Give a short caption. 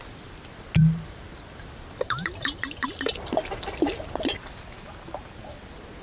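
Chopped vegetables and herbs rustling and crunching as they are mixed.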